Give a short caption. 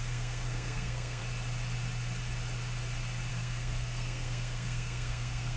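Steady low hum with a faint hiss: background room tone, with no distinct sound from the paint or canvas.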